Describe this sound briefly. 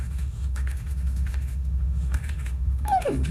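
Pet otter nibbling and licking at its own paws: a scatter of small wet clicks and crunches.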